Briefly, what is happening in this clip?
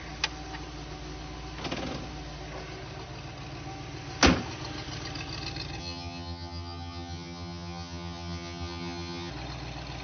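1961 Chevrolet Corvette's 283 V8 idling steadily, a minute or so after a cold start.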